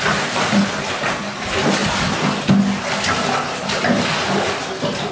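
Water splashing and sloshing in a bathtub as a toddler plays in the bathwater, in irregular splashes.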